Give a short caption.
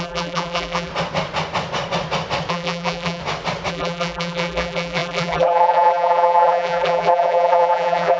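Narrow-gauge steam locomotive 12A working steadily, its exhaust chuffing in a rapid, even beat that grows slightly louder.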